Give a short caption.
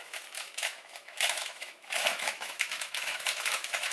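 Packet of nori seaweed sheets crinkling as it is handled and opened.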